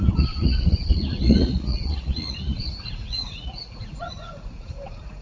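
A bird calling in a quick run of short, arched high notes that stops about four seconds in, with a steadier whistled note in the first second. Low irregular thumps run underneath.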